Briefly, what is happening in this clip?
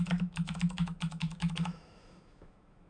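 Typing on a computer keyboard.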